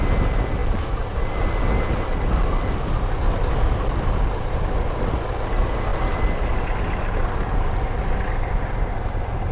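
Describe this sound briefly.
Wind buffeting the camera microphone of a SYM 110 motorcycle under way, with engine and road noise beneath it. The noise is loud and steady.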